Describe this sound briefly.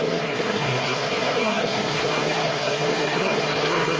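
Upright vacuum cleaner running steadily, a constant hum with a thin high whine over its airflow noise.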